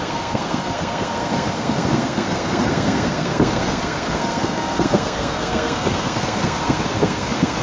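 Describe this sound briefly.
Wind rush and engine noise of a Triumph Tiger 800 motorcycle cruising at motorway speed, picked up by a helmet camera, with gusty buffeting on the microphone.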